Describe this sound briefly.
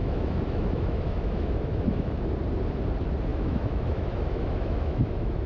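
Steady road noise of a moving car: an even, low rumble of tyres and wind with no breaks.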